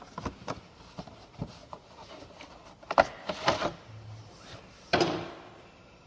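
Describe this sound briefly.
Irregular clicks and knocks of hard objects being handled, with a few louder thuds spread through.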